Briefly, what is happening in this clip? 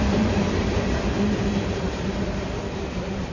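Freight train of tank cars and covered hoppers rolling past close by.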